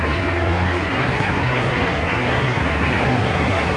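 Steady rushing noise with a low hum underneath and no distinct events: open-air background noise of the sort that wind and traffic make.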